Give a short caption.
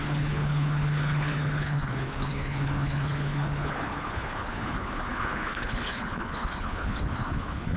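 Small birds chirping, short high notes repeated in little groups, over outdoor background noise.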